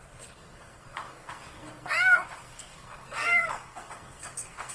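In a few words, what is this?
cat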